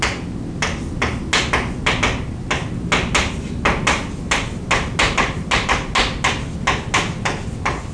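Chalk writing on a chalkboard: an irregular run of sharp taps and clicks, a few a second, as the chalk strikes and lifts with each letter.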